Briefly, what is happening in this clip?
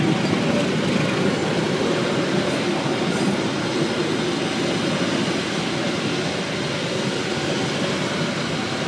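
Passenger train coaches rolling past at close range: a steady, loud noise of steel wheels running on the rails.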